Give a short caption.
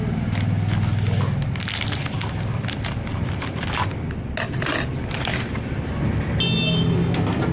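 Plastic spare-parts bag crinkling and rustling in short irregular bursts as a new washing-machine seal is taken out of it, over a steady low hum.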